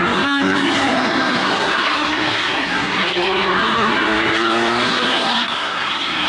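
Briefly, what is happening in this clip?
Yamaha R1 superbikes' crossplane inline-four engines at racing revs, one bike after another going by, each engine note rising and falling in pitch, about eight passes in all.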